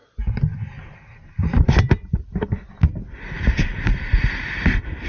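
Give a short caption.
Scattered knocks and clicks of gear being handled around a car's open hatch and its hitch cargo box.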